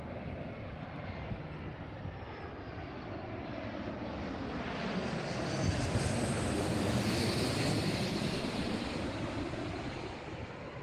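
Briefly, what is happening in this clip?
Boeing 717 jet airliner on final approach passing low overhead, its two rear-mounted Rolls-Royce BR715 turbofans whining and rushing.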